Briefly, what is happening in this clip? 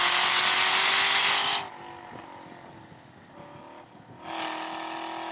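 Chevrolet Camaro ZL1 1LE's supercharged 6.2-litre V8 at track speed, pulling hard with a rising pitch in two long full-throttle runs. Between them the engine drops to a much quieter lift-off and coast through the corners.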